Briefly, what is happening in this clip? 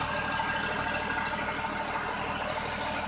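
Cummins KTA19 inline-six turbocharged diesel running steadily on its first start after an overhaul.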